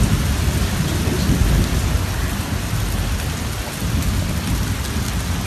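Steady rain falling on a street and lawns, with a low rumble of thunder underneath it in a thunderstorm.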